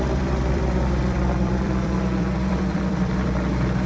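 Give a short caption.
Turbine helicopter taking off and climbing away overhead, its rotor and engine running steadily.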